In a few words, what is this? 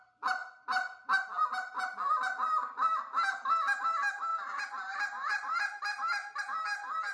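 goose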